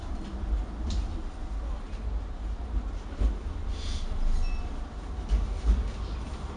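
London Tramlink tram running, heard from inside the passenger car: a steady low rumble with a few light knocks and rattles, and a short hiss about halfway through.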